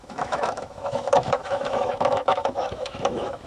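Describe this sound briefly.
Grey plastic lower dash trim panel in a BMW E46 footwell being handled and worked into place: plastic rubbing and scraping against the interior, with frequent irregular clicks and knocks.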